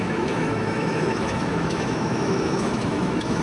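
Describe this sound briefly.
Ribbed steel wire making machine (cold-rolling and wire straightening-and-cutting line) running as steady, loud machine noise.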